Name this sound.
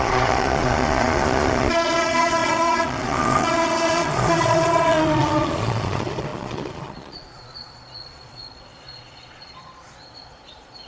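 diesel locomotive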